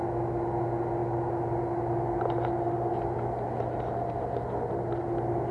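Steady hum of running boiler-room machinery, such as a pump or fan motor, with a few faint light clicks and one sharper click near the end.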